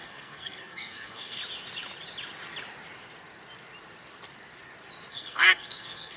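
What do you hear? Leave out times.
Live decoy hen mallard quacking: single loud quacks now and then.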